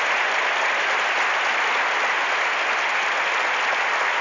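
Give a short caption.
Large concert-hall audience applauding steadily, a dense, even clapping that keeps up without letting off.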